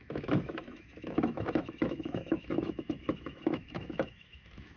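A fish held by the lip thrashing its tail in the water at the kayak's side, a quick irregular run of splashes and slaps that stops a little after four seconds in.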